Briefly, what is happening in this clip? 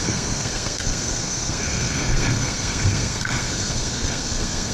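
A steady, high-pitched chorus of insects, with a few short clicks from a spinning reel being handled.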